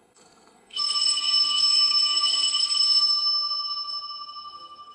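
Phone ringing with an old-style bell ringtone: one long ring that starts about a second in, rattles for about two seconds, then fades away.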